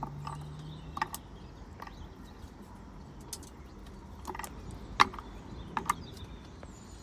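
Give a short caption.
Light clicks and knocks of kitchen items being handled and set down, a dozen or so at irregular intervals, over a low steady background hum.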